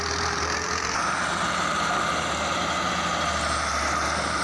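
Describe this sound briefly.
Diesel engines of a farm tractor and a Daewoo wheeled excavator running steadily while the excavator loads sand into the tractor's trolley.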